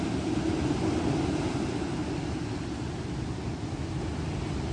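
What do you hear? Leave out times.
Heavy storm waves breaking and foaming on the shore: a steady, low rushing noise.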